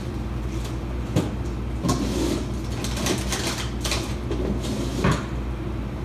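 Rummaging in an open refrigerator: containers knocking and clattering against the shelves, with rustling in between. Sharper knocks come about a second in and again about four and a half seconds in.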